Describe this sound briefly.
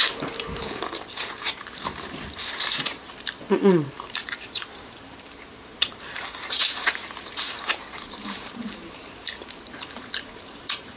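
Close-miked biting and chewing of sauce-coated corn on the cob: irregular crisp kernel pops and wet mouth clicks, one after another.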